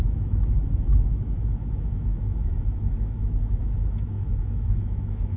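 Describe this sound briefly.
Steady low rumble of a car's engine and road noise heard from inside the cabin while driving slowly, with a few faint light clicks.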